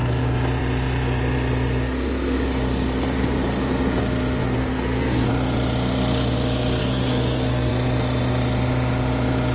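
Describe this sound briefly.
Compact excavator's diesel engine running steadily.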